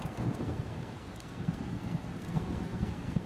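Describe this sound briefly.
Thunderstorm: a low rumble.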